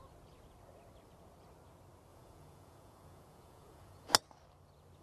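A golf club strikes a ball once, a single sharp crack about four seconds in.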